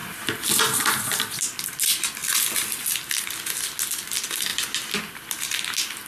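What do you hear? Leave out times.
Snack packaging crinkling as it is handled, in irregular bursts of crackles.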